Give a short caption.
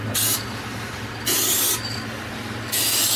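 Aerosol can of spray adhesive hissing in about seven short bursts as glue is sprayed onto a wall panel.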